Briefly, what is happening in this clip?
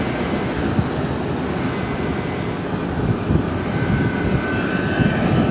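Boeing 757 jet engines running at low power as the airliner taxis and turns: a steady rumble with a faint high whine that fades and returns.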